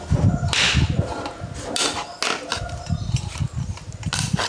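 A heavy curved knife's back striking a husked coconut to crack it open: several sharp cracks at irregular intervals.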